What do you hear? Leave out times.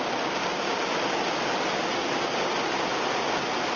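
A loud, steady rushing noise with no beat or clear tone, like machinery or air handling echoing in a large hall.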